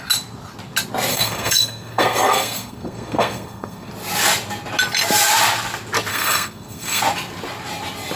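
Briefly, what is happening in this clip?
Hammer striking steel shims on top of a concrete pier cylinder, driving them tight against the underside of a raised concrete slab: a run of sharp metallic clinks and knocks, some ringing.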